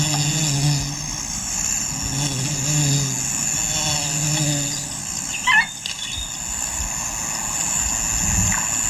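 Wild African bush ambience with a steady insect drone. A low rumble runs through the first five seconds, a short bird call comes about six seconds in, and quick chattering calls come near the end.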